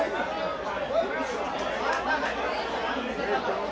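Crowd chatter: many people talking at once, no voice standing out.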